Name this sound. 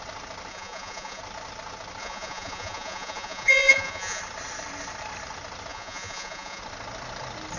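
truck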